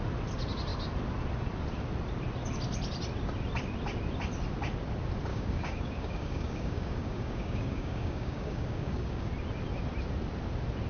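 Backyard songbirds calling around a seed feeder. A short buzzy call comes about half a second in and a quick falling series of notes about two and a half seconds in, then a few sharp clicks and faint chips. Under it all is a steady outdoor hiss with a thin high whine.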